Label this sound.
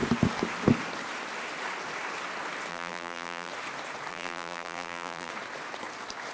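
applause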